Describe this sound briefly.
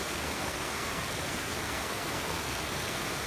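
Water rushing steadily over the rocky ledges of a river cascade, a constant even noise.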